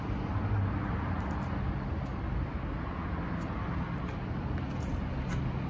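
Steady urban background noise: an even rumble with a low, constant hum, like distant motor traffic.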